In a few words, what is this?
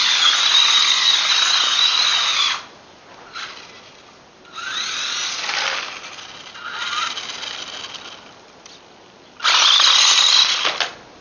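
RC car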